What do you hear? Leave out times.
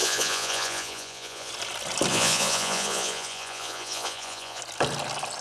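Engine coolant pouring from a pulled lower radiator hose and the water pump outlet of a Suzuki GSX-R1000 into a plastic drain pan, a faint splashing trickle as the cooling system drains.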